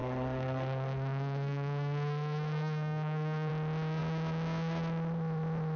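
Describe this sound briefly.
Four-cylinder engine of a front-wheel-drive enduro race car, heard from inside the cabin, running hard and loud on the oval.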